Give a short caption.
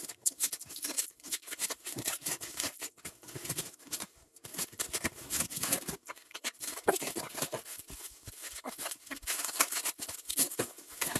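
Unpacking a boxed steel snowplow kit: cardboard flaps and packing rustling and scraping, plastic wrap crinkling, and steel parts knocking as they are handled, in an irregular run of crinkles, scrapes and sharp knocks.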